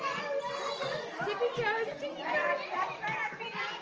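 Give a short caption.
A group of toddlers' voices chattering and calling out over one another in a large room.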